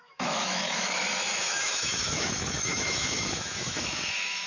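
Fujita mitre saw starting up abruptly and its blade cutting through a wooden board, the sound easing off near the end as the cut finishes and the motor winds down.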